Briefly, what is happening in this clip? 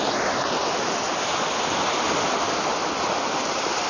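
Surf breaking and washing up on a beach.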